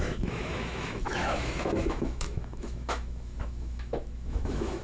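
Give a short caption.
A person sniffing the aroma of a beer with his nose in the glass.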